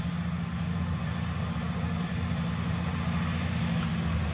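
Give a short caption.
Massey Ferguson 7720 tractor's six-cylinder diesel engine working under load while pulling a plough, growing louder as the tractor comes closer.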